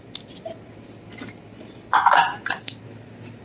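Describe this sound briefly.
Finely chopped toasted pecans tipped and tapped out of a plastic hand chopper's bowl onto a parchment-lined baking sheet, in a few short separate spells of rustling and clatter.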